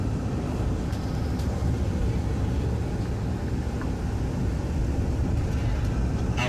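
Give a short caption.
Steady low rumble of a coach bus's engine and tyres on the road, heard from inside the passenger cabin.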